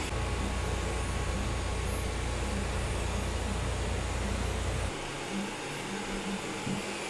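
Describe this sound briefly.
Elegoo OrangeStorm Giga large-format 3D printer running a print: a steady whir of its fans with faint rising and falling whines from the stepper motors moving the print head.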